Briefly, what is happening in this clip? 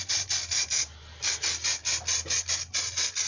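Aerosol can of peelable rubber coating (plastic dip) being worked.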